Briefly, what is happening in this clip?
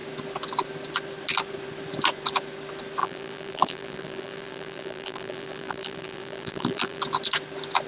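Computer keyboard being typed on in short bursts of keystrokes separated by pauses, with scattered single clicks. A faint steady hum runs underneath.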